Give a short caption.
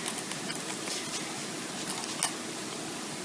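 Sharp, scattered clicks of metal tweezers tapping and catching against the iPad 2's housing and flex cable as they work the cable free, about six in all, over a faint steady hum.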